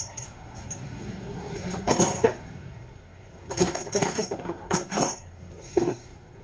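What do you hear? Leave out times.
Hand tools clinking and knocking on metal bolts and brackets as a bolt is tightened on a garden-tractor attachment.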